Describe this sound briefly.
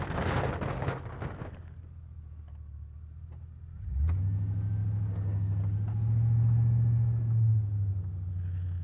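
Pickup truck with a stainless V-plow pushing snow.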